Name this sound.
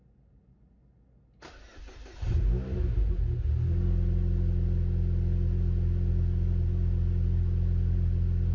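car engine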